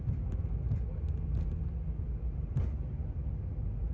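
Cabin noise of an Airbus A320 rolling along the runway after landing: a loud, steady rumble of engines and wheels, with a few sharp knocks, the loudest about two and a half seconds in.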